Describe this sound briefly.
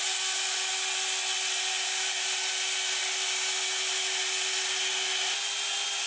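High-frequency spindle of a CNC gantry engraving machine running with a 60° engraving cutter that cuts into a clear plastic sheet: a steady whine over a hiss.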